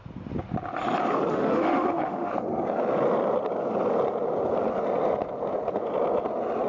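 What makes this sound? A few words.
wheels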